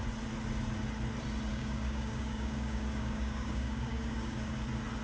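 Philips HR3652 high-speed blender, with its 1400-watt motor, running steadily at full speed while it blends a full jar of fruit juice. The whir is loud and even, with a constant hum underneath.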